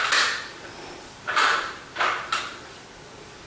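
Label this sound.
breathing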